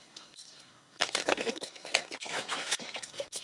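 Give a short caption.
Cordura tarp being handled and folded on dry leaf litter.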